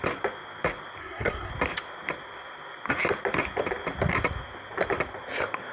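Close-miked eating sounds: people chewing squid adobo and rice eaten by hand, irregular mouth smacks and small clicks several times a second, loudest about four seconds in.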